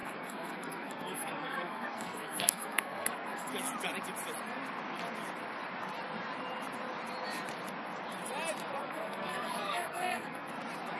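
Distant, indistinct voices of players and spectators at a soccer field over steady outdoor background noise, with a couple of sharp knocks about two and a half seconds in.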